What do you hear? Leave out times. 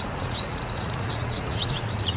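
Small songbirds chirping and twittering in short, scattered calls, over a steady low rumble.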